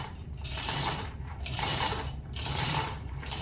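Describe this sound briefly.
Manual chain hoist being worked hand over hand.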